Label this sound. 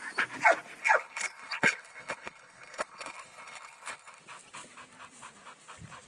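dog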